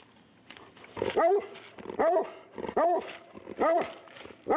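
Redbone coonhound barking up a tree: about five loud barks, a little under a second apart, starting about a second in. It is his tree bark, a sign that he smells game up the tree, which the hunters think might be a second raccoon in a den tree.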